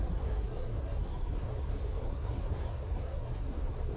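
Steady low rumble and hum of a ship's engine-room machinery, heard inside the engine control room while the MAN ME two-stroke main engine is running.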